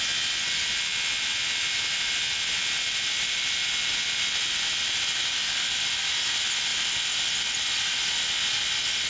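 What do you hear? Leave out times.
Multi-needle embroidery machine stitching, a steady high-pitched mechanical rattle.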